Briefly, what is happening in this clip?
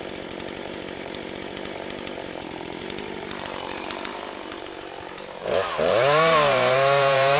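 Jonsered chainsaw running at idle.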